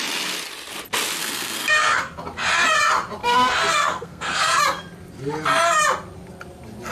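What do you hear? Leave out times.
Electric jigsaw cutting a wooden board, in three runs of steady saw noise that each stop sharply.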